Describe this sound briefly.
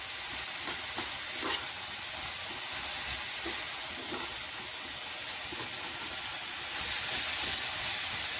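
Diced onions and green capsicum sizzling in oil in a small pan, stirred with a metal spoon that clicks and scrapes against the pan now and then.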